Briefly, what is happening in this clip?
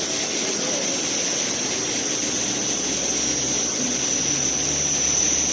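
Welding-wire drawing and copper-coating machinery running: a steady mechanical whir with a constant high-pitched whine over a low hum.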